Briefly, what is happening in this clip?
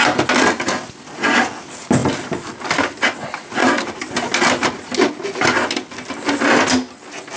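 Hard drive caddy being fitted back into a desktop PC's sheet-steel drive bay: an irregular run of rattles, scrapes and clicks of metal and plastic being handled.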